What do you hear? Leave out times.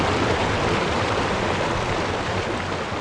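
A steady rushing noise that sounds like water, slowly fading.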